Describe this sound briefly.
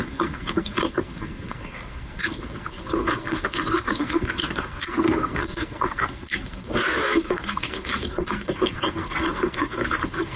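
Mouth sounds of someone chewing and eating a meal of rice with her fingers: many short smacks and clicks.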